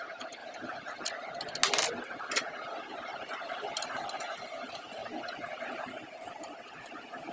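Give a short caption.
Scattered sharp clicks and knocks as a flat-panel TV is fitted onto its metal wall-mount bracket.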